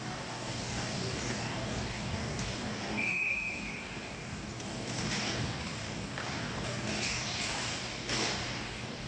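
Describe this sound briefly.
Inline hockey play: repeated sharp clacks and knocks of sticks and puck against the plastic floor and the boards, with players calling out in a large echoing rink.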